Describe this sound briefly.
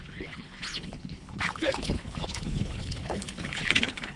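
Wind buffeting the microphone and water slapping against a fishing boat's hull, a steady low rumble.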